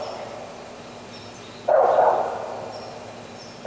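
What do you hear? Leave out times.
Great gray owl giving a string of loud, harsh calls, about eleven in all.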